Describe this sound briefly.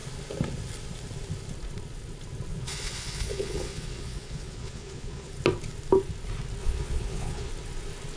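Water sloshing and pouring as rice is rinsed and drained in an aluminium pot, with a few sharp knocks of a spoon against the pot. Later comes a steady hiss from a pot of broth simmering on the stove.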